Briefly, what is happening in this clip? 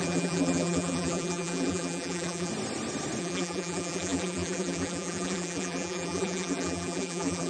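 Richpeace CNC heating-wire sewing machine running: a steady mechanical drone with a faint high whine that comes and goes.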